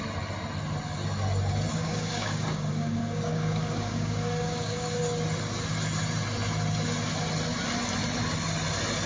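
Sumitomo hydraulic crawler excavator's diesel engine running steadily as it swings and digs with its bucket in mud and water, with a short swell in loudness about one and a half seconds in.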